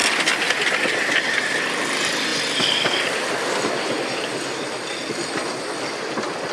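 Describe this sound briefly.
Narrow-gauge steam train passing close by.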